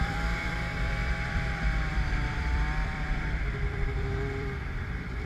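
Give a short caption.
Snowmobile engine running under way, its pitch wavering slightly.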